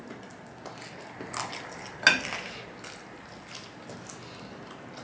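A fork or other utensil clicking against a plate or food container during eating: a few light, separate clicks, the sharpest a little over two seconds in.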